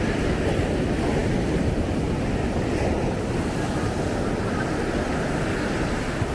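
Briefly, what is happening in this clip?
Steady rush of ocean surf breaking on a sandy beach, with wind buffeting the microphone.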